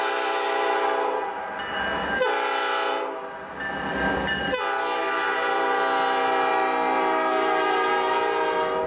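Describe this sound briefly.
Multi-chime air horn of a GE Dash 9-44CW freight locomotive sounding a series of long blasts.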